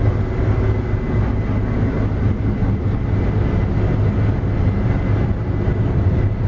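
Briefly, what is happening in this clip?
Combine harvester running steadily under load while picking up windrowed foxtail millet, a constant low drone of engine and threshing machinery heard from inside the cab.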